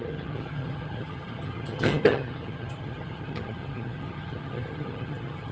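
A steady low machine hum with a single short, sharp clatter about one and a half seconds in.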